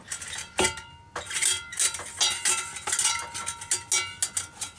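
Titanium camping pan and pot clinking and knocking together as they are handled and packed, with a run of sharp metallic taps, several leaving a brief bell-like ring; the strongest knock comes about a second in.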